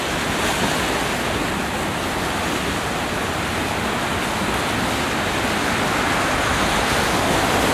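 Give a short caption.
Steady rushing noise of wind and breaking surf, with no clear separate events.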